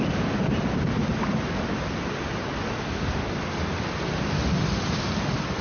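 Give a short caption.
Heavy rain falling steadily, with thunder rolling in low rumbles.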